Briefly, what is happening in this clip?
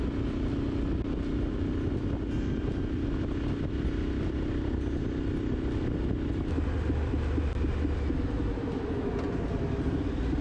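Triumph Street Scrambler's parallel-twin engine running steadily at road speed, mixed with wind and road noise.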